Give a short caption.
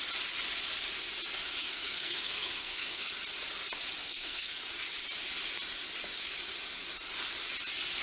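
Diced raw chicken breast sizzling steadily as it fries in a stainless steel pan, stirred with a spatula, with a few scattered clicks of the utensil against the pan.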